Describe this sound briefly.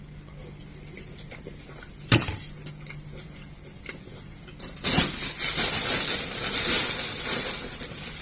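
Plastic food packaging crinkling and rustling in two spells.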